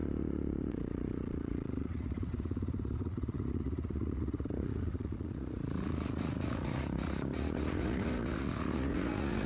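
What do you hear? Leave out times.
Honda CRF450R dirt bike's single-cylinder four-stroke engine being ridden.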